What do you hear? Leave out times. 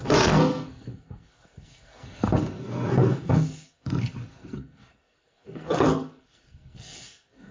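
Canvas being pulled and stapled onto a wooden stretcher frame.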